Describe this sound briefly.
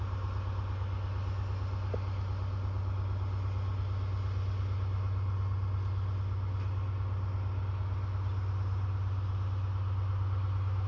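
Class 70 diesel locomotive's V16 engine running with a deep, steady sound as it hauls tank wagons slowly.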